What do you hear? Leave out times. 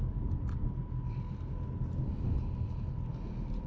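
Small boat's outboard motor idling, a steady low rumble, with a few light metallic clicks as pliers work a lure's hook out of a jack's mouth.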